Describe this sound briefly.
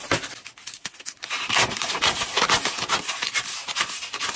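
Paper US banknotes being counted by hand: quick, crisp rustling and flicking of bills as they are fanned and peeled off a stack.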